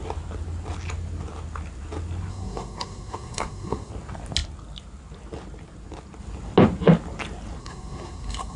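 Close-miked eating of fried pyaji fritters dipped in tomato achar: scattered small crunches and chewing, with two sharp, loud crunching bites about six and a half seconds in.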